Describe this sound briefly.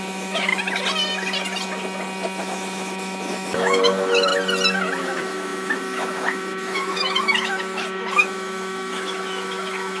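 Steady electric motor hum with a buzzy ladder of overtones, as the chair is sprayed with finish from an air-fed spray gun.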